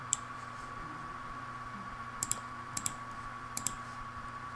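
Computer mouse clicking a handful of times at irregular intervals, some clicks in quick pairs, over a steady faint electrical hum.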